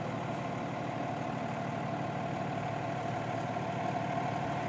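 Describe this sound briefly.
Fire department aerial ladder truck's diesel engine running as the rig pulls slowly out of the firehouse bay, a steady hum throughout.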